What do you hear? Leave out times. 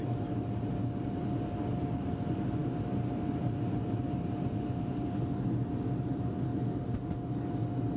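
Avro RJ100's four Lycoming LF507 turbofans at takeoff and climb thrust, heard from inside the cabin beside the wing.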